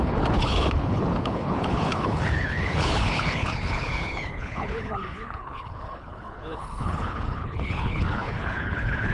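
Wind rushing and buffeting over the camera microphone during a tandem paraglider flight, a loud continuous rumble that eases briefly around the middle. Thin, wavering high-pitched sounds rise and fall over it now and then.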